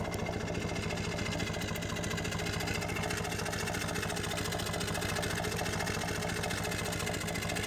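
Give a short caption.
Yamaha MD201KHY inboard marine diesel engine running steadily.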